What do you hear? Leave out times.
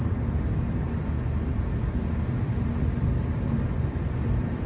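Car driving on the road: a steady low rumble of road and engine noise with a faint hum.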